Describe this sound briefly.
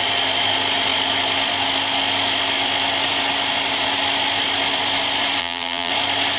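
Electric drill spinning a circular saw's armature as a makeshift lathe while a file is held against the copper commutator, dressing its worn, pitted surface.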